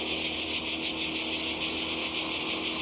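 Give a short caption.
Chorus of cicadas shrilling without a break, a dense high buzz with a fast pulse.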